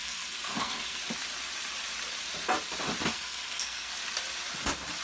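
Ground beef sizzling steadily in a skillet as it is stirred, with a few scrapes and knocks of utensils, the sharpest a single knock about four and a half seconds in.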